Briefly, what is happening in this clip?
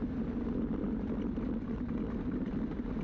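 Yamaha Viking side-by-side's single-cylinder engine and drivetrain running at a steady pace while driving, a constant low drone.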